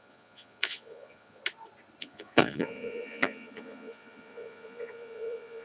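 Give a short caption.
A few light clicks and taps.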